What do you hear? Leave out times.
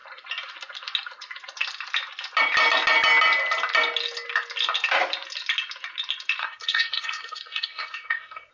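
Fry bread dough frying in hot oil in a cast iron skillet, with a steady fine crackle and sizzle.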